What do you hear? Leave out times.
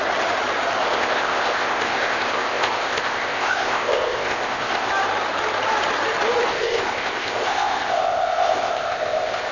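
A large audience applauding steadily, with voices calling out over the clapping, on an old newsreel soundtrack.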